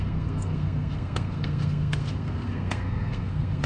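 A vehicle engine idling steadily, with a few short sharp clicks over it.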